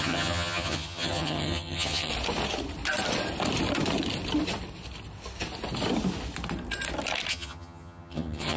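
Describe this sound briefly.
Rummaging through trash inside a steel dumpster: plastic bags and cardboard boxes rustling and crinkling in irregular bursts, with short knocks and clinks of bottles and containers.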